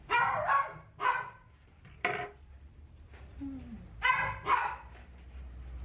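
A dog barking: about six short, sharp barks, mostly in pairs.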